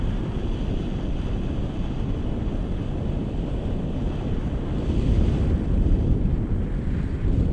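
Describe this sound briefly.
Wind from a paraglider's flight rushing over an action camera's microphone.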